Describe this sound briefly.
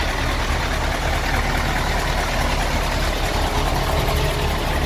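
Mercedes 1628 truck's diesel engine idling steadily.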